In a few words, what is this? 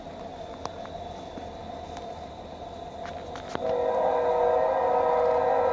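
hum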